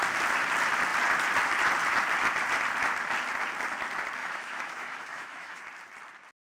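Audience applauding at the close of a talk: a dense clapping that slowly thins out over the last few seconds and is then cut off abruptly near the end.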